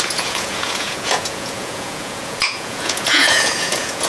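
Handling noise from a small crossbody bag and pouch being worked in the hands: quiet rustling with two sharp clicks, the second, about two-thirds of the way through, the louder.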